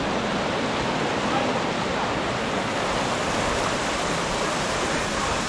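Steady rush of flowing river water, the Mincio running past the village.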